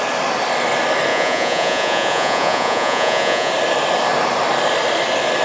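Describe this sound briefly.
Handheld hair dryer blowing steadily over a freshly painted panel, a constant rush of air with a thin steady whine, drying the paint onto the surface.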